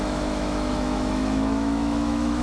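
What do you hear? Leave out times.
Yamaha R25 parallel-twin engine through a Proliner TR1R slip-on exhaust while riding: the revs climb.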